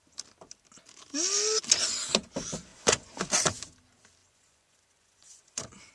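A car's steering wheel held by its steering lock being yanked back and forth, with the key jiggled in the ignition. A short rising squeak about one and a half seconds in, then a run of sharp clicks and rattles for about two seconds, and one more knock near the end.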